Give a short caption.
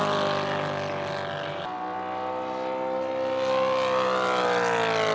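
Gas engine and propeller of a large-scale radio-controlled P-47 Thunderbolt model running at high power in fast low flybys, the pitch dropping as the plane passes.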